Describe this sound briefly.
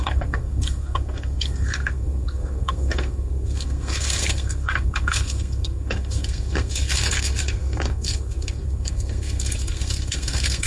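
Close-up chewing of crunchy dried fruit: scattered crisp crackles and snaps as it is bitten and ground between the teeth, over a steady low hum.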